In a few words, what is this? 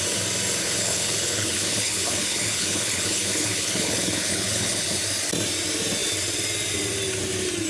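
hand mixer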